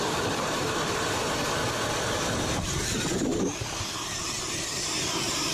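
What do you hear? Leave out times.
Two electric ice augers boring through about 15 inches of lake ice at once: a StrikeMaster Lithium battery auger and a cordless drill turning an 8-inch Eskimo auger bit. It is a loud, steady grinding whir.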